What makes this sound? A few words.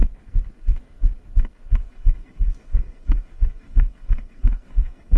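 footsteps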